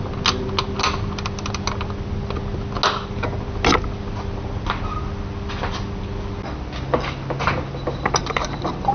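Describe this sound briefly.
Hand tools and metal engine parts clicking and clinking irregularly as a socket ratchet and a belt pulley are worked by hand.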